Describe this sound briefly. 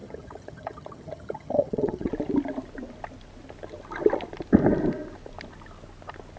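Muffled underwater sound from a camera held below the surface: water sloshing and bubbling in a few short bursts, with scattered small clicks in between.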